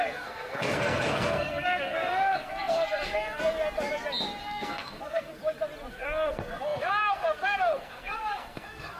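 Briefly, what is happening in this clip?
Several voices shouting and calling across a football pitch, overlapping one another.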